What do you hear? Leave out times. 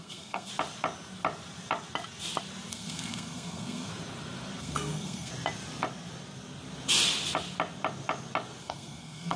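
Butcher's cleaver chopping goat meat on a wooden stump block.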